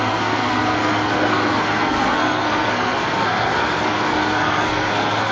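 KTR8000 diesel railcar standing at a station platform with its engine idling: a steady low hum under an even rumble of station noise.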